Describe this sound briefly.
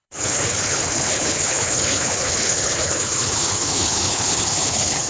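Steady rushing of flowing river water.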